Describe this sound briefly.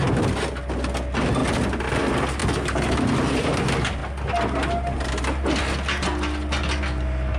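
Mini excavator bucket crushing and tearing the rusted sheet-steel bed of a pickup truck: repeated irregular crunching, cracking and scraping of metal, over the steady running of the excavator's engine.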